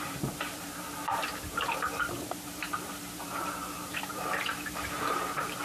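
Hands rubbing and patting a face covered in shaving lather, making soft wet squishes and scattered small clicks, over a faint steady hum.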